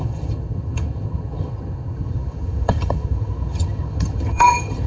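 Metal spoon scooping Greek yogurt from a tub, with a few faint clicks, then near the end one sharp clink that rings briefly as the spoon knocks against the ceramic bowl.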